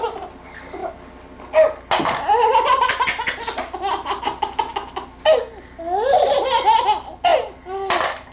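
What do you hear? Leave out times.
Baby laughing uncontrollably in repeated fits of belly laughter, set off by the Trouble board game's pop-up dice button being pressed, which clacks sharply several times between the laughs.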